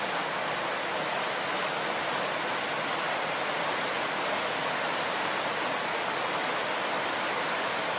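A steady, even hiss with no breaks, clicks or chewing sounds standing out above it.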